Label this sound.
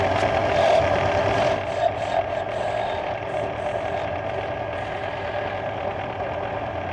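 wood lathe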